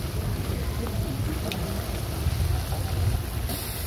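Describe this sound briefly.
Catfish pieces frying in oil in an iron kadai, a steady sizzle over a low rumble, with a couple of sharp clicks of metal tongs against the pan as the fish is turned.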